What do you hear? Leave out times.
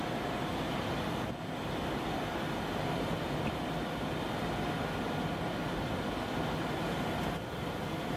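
Steady running noise of an automated CNC turning cell and its part-handling equipment, a constant whine over a broad mechanical rumble.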